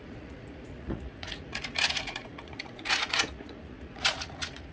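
Loose brass .22 LR cartridges clinking and rattling against a plastic rotary magazine charger as it is handled, in a few irregular bursts of clicks starting about a second in.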